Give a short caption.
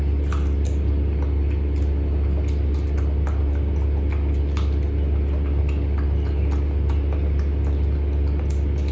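Small irregular clicks and wet smacks of a monkey chewing soft fruit, over a steady low hum.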